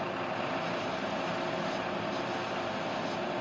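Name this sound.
belt sander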